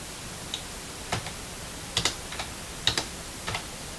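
A handful of faint computer keyboard clicks, single keystrokes at uneven intervals, as text is cleared in an editing dialog.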